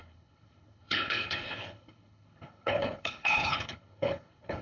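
Metal spoon clinking and scraping against a stainless steel cooking pot in two quick clusters of knocks, then two single clinks near the end.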